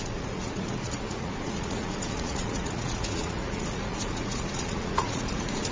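Hands pressing and shaping a sticky date-and-dry-fruit mixture into a modak, making small irregular crackles and clicks over a steady low hum.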